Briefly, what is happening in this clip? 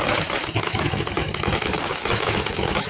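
Large 660-shot Roman candle firing: a dense, rapid run of pops from the shots and their bursts. It goes on without a break.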